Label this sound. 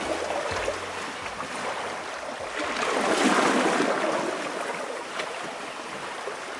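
rushing noise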